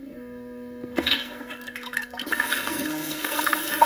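Alpha Wave bidet seat's nozzle unit at work: a low electric hum for about the first second, then water starts spraying from the extended nozzle into the toilet bowl and runs as a steady hiss, the nozzle's self-cleaning rinse.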